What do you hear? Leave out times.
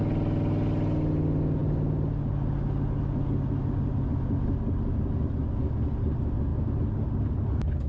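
1968 Dodge Charger's 383 big-block V8 accelerating.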